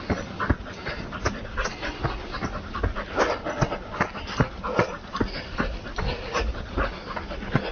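Footfalls of a slow run on a dirt trail, landing about two or three times a second, with heavy panting breaths.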